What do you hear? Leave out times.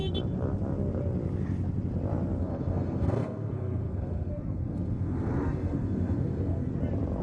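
Many motorcycle engines idle and rev in a crowd of bikes.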